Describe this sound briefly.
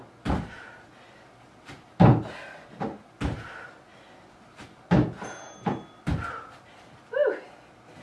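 Feet in trainers landing with heavy thuds on a wooden plyo box and back down on the floor mat during repeated box jumps, about nine landings, some coming in quick pairs. Hard breathing is heard between the landings.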